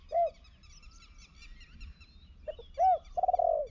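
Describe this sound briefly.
Caged decoy spotted dove cooing.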